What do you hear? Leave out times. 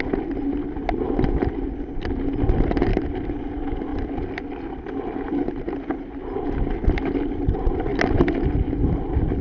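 Norco Range 7.1 full-suspension mountain bike ridden down a dry dirt singletrack: a steady rumble of tyres over dirt and leaf litter with wind on the microphone, and frequent sharp clicks and knocks as the bike rattles over bumps and roots.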